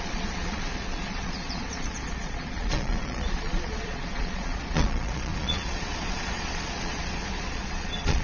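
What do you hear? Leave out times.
Tipper truck's engine running steadily while sand slides out of the raised tipper bed onto a pile, with a few short knocks along the way.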